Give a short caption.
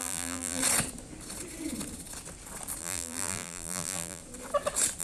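Ringneck parrot tearing and crumpling paper: irregular rustling and ripping, with sharper crackles now and then.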